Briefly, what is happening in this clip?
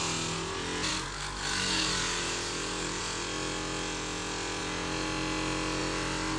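Bench grinder motor running with a buffing wheel as a small steel wrench jaw is held against it and polished: a steady motor hum with the rubbing of the metal on the wheel.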